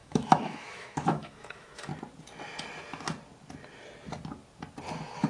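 Small hard-plastic toy sign and its frame being handled and pushed together: about ten irregular plastic clicks and knocks.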